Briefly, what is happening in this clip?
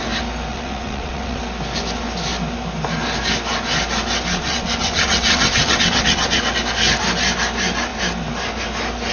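Chalk pastel being drawn onto paper and blended in by hand: soft, continuous rubbing strokes of pastel and fingers over the paper's surface.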